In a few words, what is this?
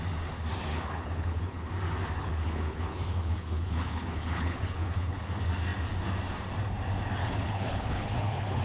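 train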